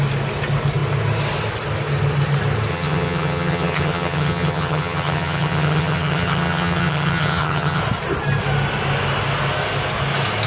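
Steady low engine drone from landscapers' power equipment running without a break. A few light clicks near the end as the hook latch on a wire-mesh door is handled.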